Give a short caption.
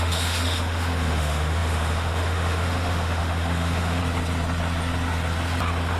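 Komatsu D51PX bulldozer's diesel engine running steadily under load.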